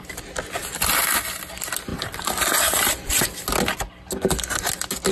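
Plastic and cardboard of a Pokémon trading card blister pack crinkling and tearing as it is pulled open by hand: a run of irregular crackles and rustles.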